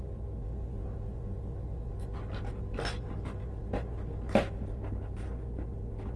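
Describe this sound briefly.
Electrical wire being handled and pulled into a plastic junction box by hand.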